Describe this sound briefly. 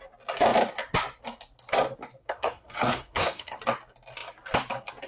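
Action-figure packaging being worked open by hand: irregular rustling, crackling and sharp clicks of handled packaging and parts, in uneven spurts with short pauses.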